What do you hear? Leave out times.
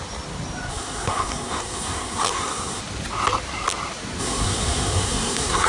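A wheelchair trike rolling over a gravel path: a low rumble broken by sharp clicks and knocks at irregular intervals, about eight in all.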